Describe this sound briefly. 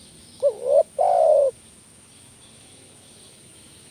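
Spotted dove cooing.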